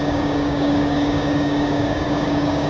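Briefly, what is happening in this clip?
Twin motors and propellers of a radio-controlled FPV plane in cruising flight, heard through its onboard camera: a steady drone at one unchanging pitch over a rush of wind noise.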